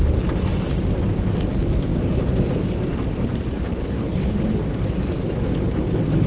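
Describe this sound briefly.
Loaded autorack freight cars rolling past on the rails.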